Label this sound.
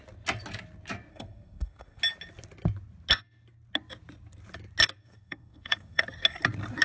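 ratchet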